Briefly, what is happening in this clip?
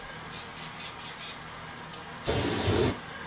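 Aerosol spray can being sprayed in short hissing bursts.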